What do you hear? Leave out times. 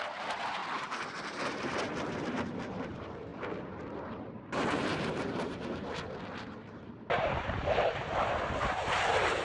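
Loud jet engine noise from Eurofighter Typhoon fast jets flying overhead and climbing out after take-off. It swells and fades in several stretches that break off abruptly and start again.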